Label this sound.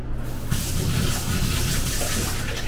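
water tap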